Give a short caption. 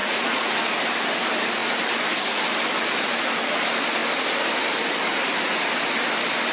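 Steady, loud machinery noise of a running bottling line: a Krones filler and conveyor moving glass bottles, a constant din with a faint steady high whine through it.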